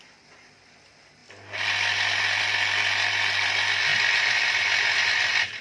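A 1400 rpm cast-aluminium electric drive motor is switched on about a second in and runs up at once, with a steady hum under a loud whirring rush of air. It is cut off near the end and winds down briefly.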